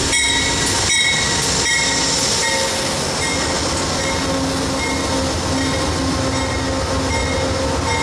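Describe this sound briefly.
Amtrak passenger train approaching and running past, its low rumble growing louder.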